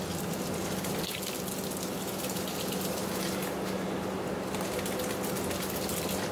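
Hot water running steadily from a hose into a cooler mash tun part-filled with water and crushed grain, with a few short clicks as the grain is worked by hand. A faint steady hum lies underneath.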